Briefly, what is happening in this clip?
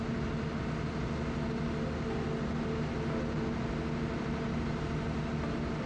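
Diesel engine of a JCB JS220 tracked excavator running steadily at constant revs while holding a suspended load on its bucket.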